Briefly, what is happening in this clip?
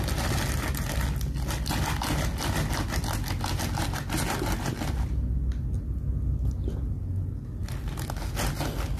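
Zip-top plastic bag packed with ice and coarse salt being shaken by hand.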